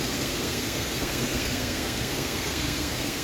Soundscapes > Nature
STORM-Samsung Galaxy Smartphone, MCU Thunderstorm, Heavy Rain, Loud Boom At Beginning Nicholas Judy TDC
Thunderstorm with heavy rain - thunder boom in the very beginning.